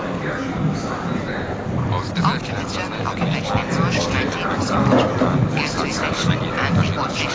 Páva St Budapest, Hungary, Europe - Holocaust Memorial Center
Recorded in the museum, using the English - Hungarian simultaneous narration provided via headphones and other voices inside the room.